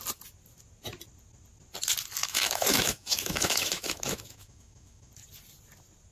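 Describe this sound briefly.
Thin plastic piping bags filled with glitter slime crinkling and rustling as they are snipped open with scissors and squeezed. The sound comes in several loud bursts separated by quieter stretches.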